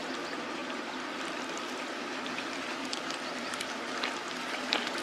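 Steady rush of flowing river water, with a few faint splashes of someone moving in a pool.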